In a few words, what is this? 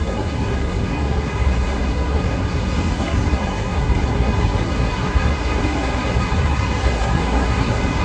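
car horn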